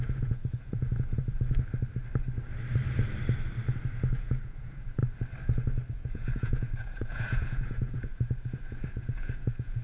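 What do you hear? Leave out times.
Wind buffeting a body-worn action camera and snow hissing under the rider while descending through deep powder.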